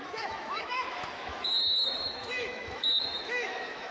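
Spectators chattering in a large, echoing sports hall during a wushu bout, with dull thumps of blows and footfalls on the mat. Two short, steady high whistle blasts come about one and a half and two and a half seconds in.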